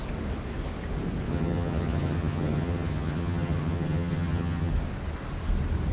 captured from my bedroom window at dawn; rain, thunder, bark...
equipment used: Sony MZ-R70 and ECM-MS907.